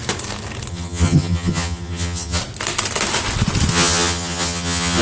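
Plastic courier mailer bag crinkling and rustling as it is cut open with small scissors, with a couple of dull bumps of handling about one and three and a half seconds in.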